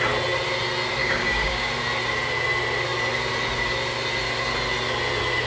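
Handheld electric rotary polisher running steadily with a constant high whine, its white 3M Super Shine pad buffing hard-water spots off shower glass.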